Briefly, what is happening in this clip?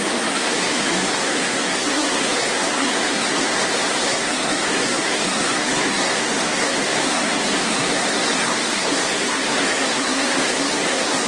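Heavy rain outside, a steady, even rush of noise with no break or change.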